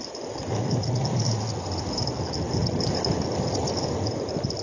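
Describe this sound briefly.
Wind and choppy sea water at the shoreline, a fluctuating rumbling noise on the microphone, with a steady high-pitched insect chirring above it.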